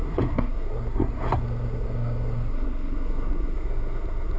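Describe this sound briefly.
Car driving slowly on a paved road, heard from inside the cabin: a steady low engine and tyre rumble.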